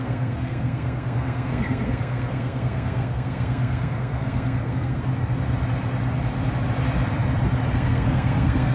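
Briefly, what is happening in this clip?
Claas Lexion 660 combine harvester running while it harvests grain: a steady hum from its engine and threshing machinery. The hum grows louder as the machine approaches.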